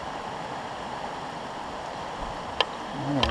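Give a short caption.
Mountain bike riding over a rocky trail: dense, irregular rattling and clicking of the bike and its tyres over rock, with heavy wind rumble on the camera microphone.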